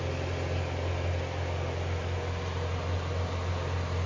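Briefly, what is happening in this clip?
A metal spatula scraping and clicking against a kadhai while chopped onions are stirred, over a loud steady low hum.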